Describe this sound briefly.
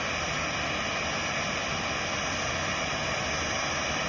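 Boeing 737-800's CFM56-7B turbofan engines running at taxi power: a steady jet whine with several high tones over a rushing noise. It grows slowly louder as the airliner approaches.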